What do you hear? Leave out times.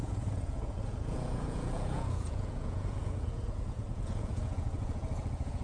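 Motorcycle engine running at low speed as the bike rolls slowly.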